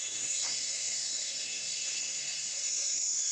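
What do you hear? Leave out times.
A small drone motor spins the main rotor of a plastic-bottle model helicopter, giving a steady high-pitched whine with a whir from the blades.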